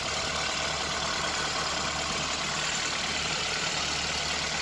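VAZ-2108 (Lada Samara) four-cylinder engine idling steadily with the bonnet open, warming up after a radiator replacement while the thermostat has yet to open and circulate the coolant.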